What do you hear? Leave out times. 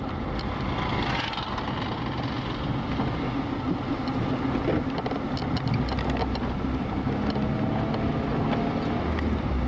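Car on the move: a steady engine hum with road and tyre noise, and occasional light knocks.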